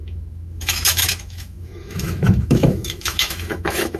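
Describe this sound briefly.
Plastic measuring spoons and a spice jar being handled while granulated garlic is measured out: irregular small clicks, taps and clinks.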